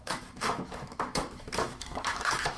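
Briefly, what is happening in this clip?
Plastic wrap and foil card-pack wrappers from a hockey card box being torn open and crinkled by hand, in irregular bursts, with a few light knocks as the box and packs are handled.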